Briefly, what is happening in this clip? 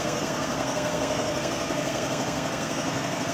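Milking machine's vacuum pump motor running with a steady, even hum.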